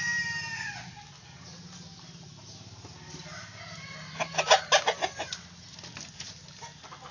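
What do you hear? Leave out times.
A flock of chickens clucking and calling while they feed.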